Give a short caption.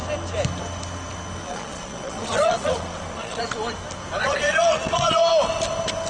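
Football players shouting short calls to each other during play, with a few sharp single thuds of the ball being kicked.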